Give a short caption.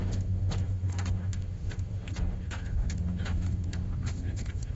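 Pliers working a cotter pin in the outer tie rod end's castle nut, straightening it to pull it out: light, irregular metallic clicks and ticks over a low steady hum.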